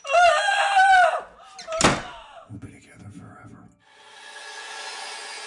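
A woman's loud, high-pitched scream from behind a taped gag, lasting about a second, then a single heavy thunk like a closet door slamming shut. Near the end a steady droning hum sets in.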